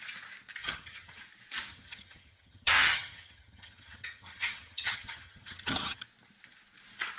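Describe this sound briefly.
Irregular sharp cracks, clinks and knocks.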